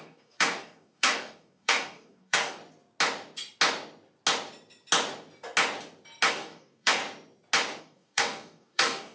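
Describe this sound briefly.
Sledgehammer blows on a hand-held chisel, cutting a thick steel sheet along a marked line: sharp metallic clangs with a short ring.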